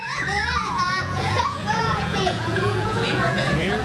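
A group of young children calling and chattering, many voices overlapping, over a low rumble.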